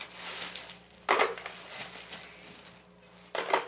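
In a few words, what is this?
metal objects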